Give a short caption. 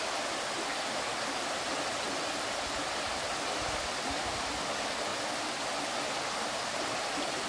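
Fountain water falling and splashing, a steady, even rush of water.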